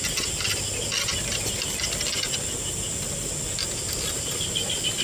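Brief rustling and crackling of leaves and a plastic bottle-and-bag catcher on a pole as it is pushed into a leafy branch, in several short clusters in the first half. Under it runs a steady high drone of night insects, and insect chirping starts near the end.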